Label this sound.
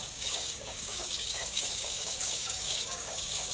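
chickens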